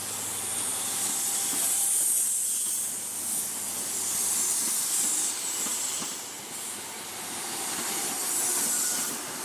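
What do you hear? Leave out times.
Coaches of a High Speed Train passing along the platform at low speed: wheels running on the rails with scattered clicks and a steady high hiss.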